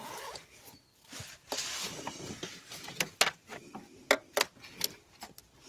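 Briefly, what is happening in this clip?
Irregular clicks, taps and scrapes of hand tools and metal parts being worked in a car's engine bay.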